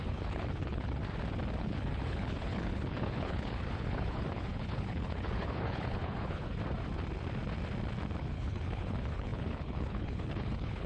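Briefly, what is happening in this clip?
Motorcycle riding at steady speed: wind rushing over the microphone mixed with the bike's engine and road rumble, an even steady noise.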